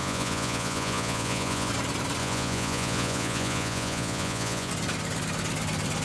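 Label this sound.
fire truck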